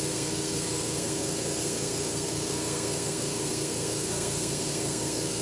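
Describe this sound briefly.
Air compressor feeding an airbrush, running steadily: a continuous hum with a fast, even pulse underneath and a steady hiss over it.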